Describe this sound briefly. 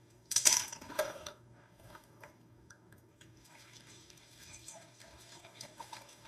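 White wine poured from a bottle into a stemmed wine glass.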